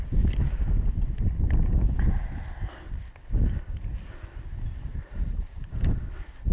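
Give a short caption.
Wind buffeting the microphone in uneven gusts, with a few sharp clicks of climbing hardware as rope is handled at the anchor chains.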